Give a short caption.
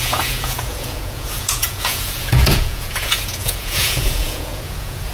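Small scissors snipping through glossy magazine paper.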